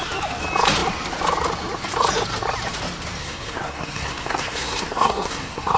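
Racing pigeons cooing in a loft: short, scattered calls at a moderate level, with a few faint clicks.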